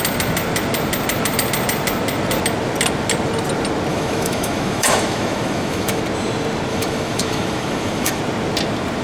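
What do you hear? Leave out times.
Metal clicks and clanks of a Sea-Catch quick-release hook being fitted onto steel shackles on a pull-back winch.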